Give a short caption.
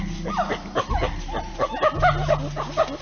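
Several spotted hyenas giggling.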